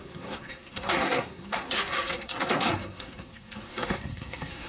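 A PCI capture card being pushed and wiggled into a motherboard slot inside a metal PC case: a series of knocks and scrapes as the card and its metal bracket seat, loudest between about one and three seconds in.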